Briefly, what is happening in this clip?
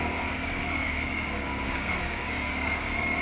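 ATV engine running under way through mud.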